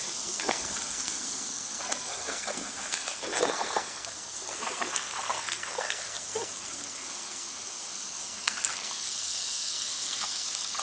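Shallow creek water running over stones, with irregular splashes as a dog wades through it, mostly in the first half.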